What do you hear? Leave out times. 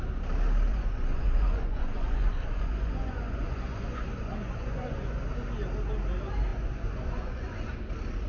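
Busy street traffic.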